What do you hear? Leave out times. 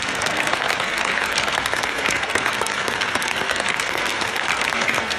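Large theatre audience applauding steadily, many hands clapping without a break.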